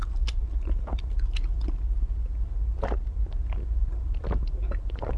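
Close-miked mouth sounds of chewing, then drinking from a plastic water bottle: a scatter of small clicks and pops over a steady low hum.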